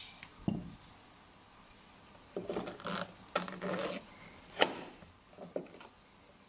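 Knocks, scrapes and a rattle as a tailgate gas strut is handled and its end socket is pressed onto the ball stud, with one sharp click about two-thirds of the way through and a few smaller clicks after it.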